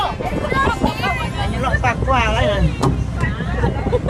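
Several people's voices calling out over a steady low rumble of wind buffeting the microphone, with a single sharp click about three seconds in.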